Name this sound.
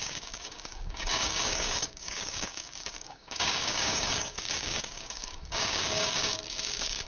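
scraping noise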